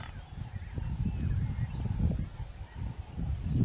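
Repeated low, rough animal calls that come and go in short bursts, loudest near the end.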